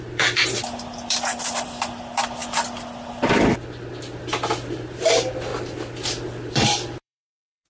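Scattered short clicks, clinks and knocks of hand tools and bicycle parts being handled as a mountain bike is taken apart, in a few short snippets over a faint steady hum; the sound stops dead near the end.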